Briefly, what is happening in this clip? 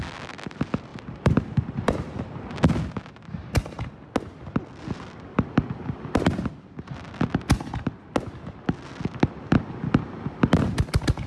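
A 36-shot 3-inch firework cake firing its aerial shells.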